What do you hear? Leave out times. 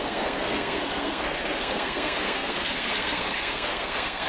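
Freight cars of a long train rolling past at close range: a steady rumble of steel wheels on the rails, with a continuous clickety-clack of wheels crossing rail joints.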